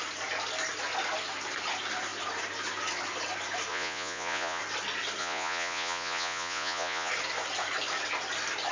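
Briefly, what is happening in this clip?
Aquarium aeration: air bubbling steadily through the water.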